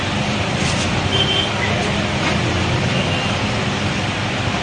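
Steady street traffic noise, a continuous low hum, with a few faint short high beeps.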